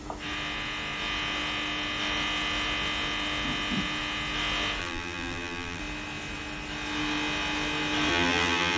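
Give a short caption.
Glass-bulb mercury arc rectifiers, British Thomson-Houston units of 1939, buzzing as they conduct over a steady low hum.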